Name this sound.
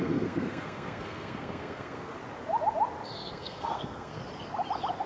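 aircraft, animal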